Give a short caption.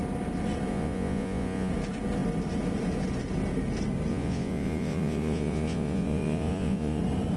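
Airbus A319 jet engines heard from inside the cabin over the wing during take-off.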